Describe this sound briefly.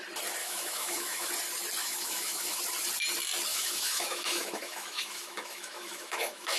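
A spatula stirring and scraping a thick mango and coconut barfi mixture around a non-stick pan, in irregular strokes.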